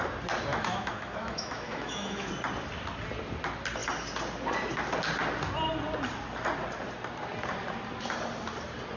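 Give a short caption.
Table tennis ball clicking back and forth between paddles and table in rallies, many quick hits throughout, with voices chattering in the background.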